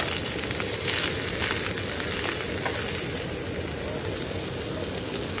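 Sausages sizzling in a frying pan on a gas camp stove, a steady frying hiss with a couple of light clicks of a metal spatula against the pan.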